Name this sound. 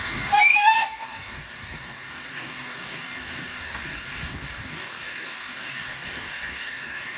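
steam locomotive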